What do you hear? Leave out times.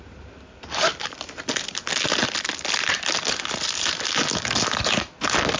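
A Topps Turbo Attax F1 trading-card booster pack being torn open.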